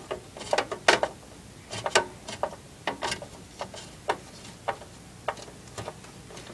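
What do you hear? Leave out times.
Irregular clicks and small metallic ticks of a screwdriver turning the spring-loaded screws of a CPU heatsink inside a desktop PC case, with a few louder sharp clicks.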